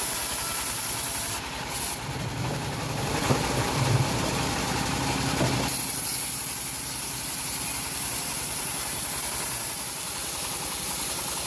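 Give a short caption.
Homemade band sawmill running with a steady engine drone and hiss while a teak log is pushed through the blade.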